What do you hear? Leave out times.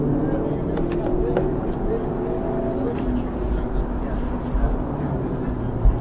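Indistinct chatter of several people talking at once, with a low steady hum and rumble underneath.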